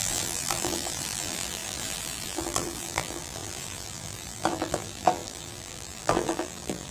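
Chopped tomatoes, onion, garlic and ginger sizzling in a non-stick wok while a plastic spatula stirs them, with sharp scrapes and taps against the pan, most of them in the second half. The sizzle slowly dies down.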